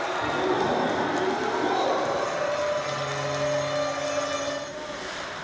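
Ice hockey arena crowd noise, with a steady horn sounding for about two seconds a little past the middle.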